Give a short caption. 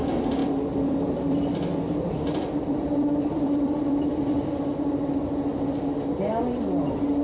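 Interior ride noise of a 2014 NovaBus LFS hybrid-electric city bus with a Cummins ISL9 diesel and Allison EP40 hybrid drive, under way.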